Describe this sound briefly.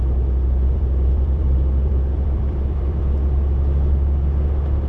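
Lorry driving at road speed: a steady low engine drone with road and tyre noise.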